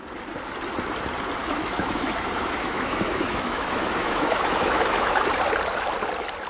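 Steady splashing and pouring of water from pool water features, jets and sheer descents spilling into a pool. It fades in at the start, grows a little louder, and cuts off abruptly about a second before the end.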